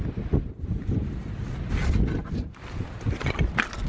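Strong wind buffeting the microphone in gusts, a heavy rumble that swells and drops.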